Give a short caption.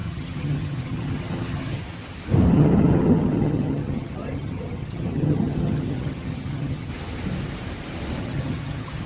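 Thunder rumbling over steady rain.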